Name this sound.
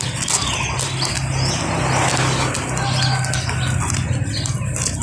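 rooster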